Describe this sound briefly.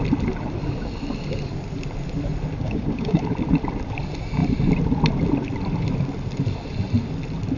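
Scuba diver breathing through a regulator underwater.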